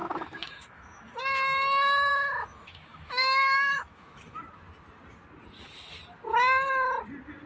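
Street cat meowing three times: a long, level meow, a shorter one, then one that rises and falls in pitch.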